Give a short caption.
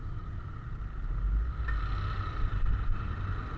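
A motorcycle riding along, heard as a low rumble with a steady drone through the sealed camera case that muffles the sound.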